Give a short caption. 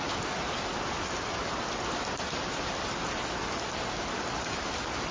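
Steady rain falling, an even hiss dotted with many small, sharp drop ticks.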